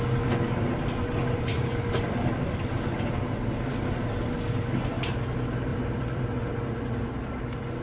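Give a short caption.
Farm machinery engine running steadily.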